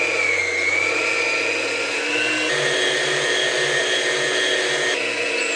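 Electric stand mixer running at high speed, its motor rising to a steady whine as it whisks egg whites and sugar into a meringue. The pitch starts to fall as it winds down at the very end.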